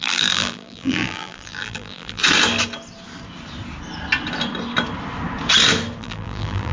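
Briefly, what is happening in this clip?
Cordless impact tool tightening a clutch pressure plate's bolts onto the flywheel a bit at a time: short runs of sharp clicks in small groups.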